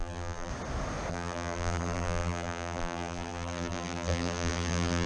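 Ocean surf breaking and washing up the sand, a steady rushing wash that slowly grows louder, with wind rumbling on the microphone.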